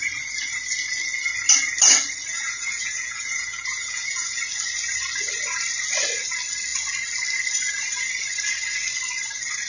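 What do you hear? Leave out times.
Steady sizzling hiss of chicken pieces with pineapple chunks and onion cooking in a wok.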